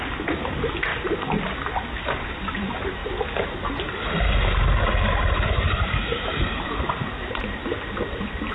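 A small dog's claws ticking on a wooden deck as it walks, as scattered light clicks over a steady hiss, with a low rumble on the microphone from about four to six seconds in.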